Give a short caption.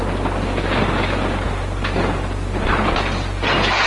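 Car crash-test impact: bursts of crunching and shattering.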